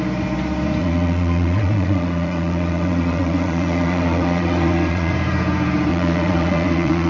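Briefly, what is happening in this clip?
Light clicks and scrapes of a plastic toy excavator on gravel.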